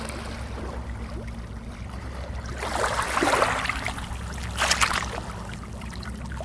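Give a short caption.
Underwater ambience: a steady low water rumble, broken by several short water swooshes.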